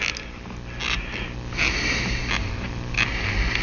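A fountain pen's piston blind cap being unscrewed by hand, heard as faint small clicks and soft rubbing.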